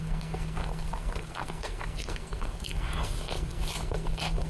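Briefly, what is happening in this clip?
Close-miked eating of a soft chocolate cream dessert: wet mouth clicks and lip smacks, with a metal spoon scraping the plastic cup, over a steady low hum.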